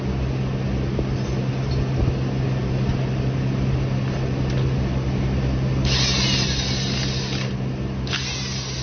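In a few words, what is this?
impact wrench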